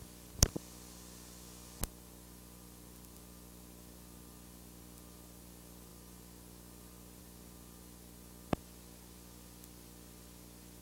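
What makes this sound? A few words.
electrical hum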